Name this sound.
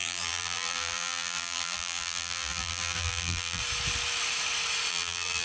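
angle grinder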